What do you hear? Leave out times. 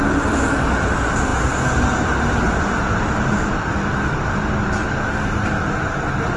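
MTR M-train electric multiple unit running through a tunnel and slowing into a station. The dense rumble of wheels and running noise fades steadily.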